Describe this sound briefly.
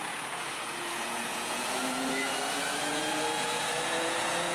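Shingle delivery truck's engine and boom crane hydraulics running.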